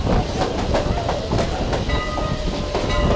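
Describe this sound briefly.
Strasburg Rail Road train pulling out, its wheels rumbling and clacking over the rail joints.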